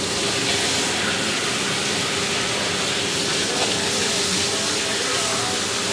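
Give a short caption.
Fish frying in hot oil in a wok, sizzling steadily.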